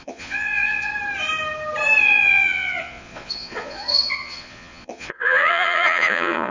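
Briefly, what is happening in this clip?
House cat meowing several times, each meow sliding down in pitch.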